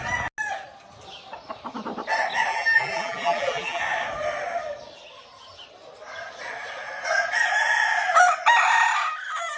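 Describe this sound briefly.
Several gamefowl roosters crowing over one another in bouts.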